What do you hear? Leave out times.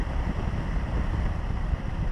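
Motorcycle engine and exhaust running at a steady, held throttle while riding, mixed with wind rushing over the microphone. An even exhaust note like this is the sign of smooth throttle control.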